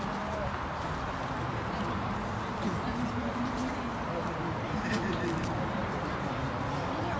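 Outdoor crowd background: indistinct chatter of people nearby over a steady wash of noise, with a few faint clicks.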